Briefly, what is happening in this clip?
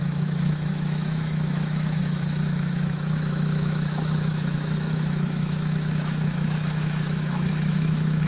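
1948 Martin 40 two-stroke outboard motor, freshly tuned up, running steadily in a test tank with its propeller churning the water.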